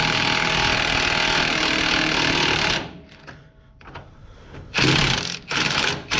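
Milwaukee cordless impact wrench hammering on a truck's front shock absorber mounting nut to break it loose: one continuous run of about three seconds, then, after a short pause, three short bursts.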